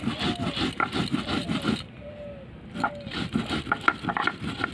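Stone roller (nora) worked back and forth on a flat grinding stone (shil), crushing garlic, green chillies and black cumin to a paste: repeated gritty scraping and knocking strokes. The strokes pause for about a second partway through, then start again.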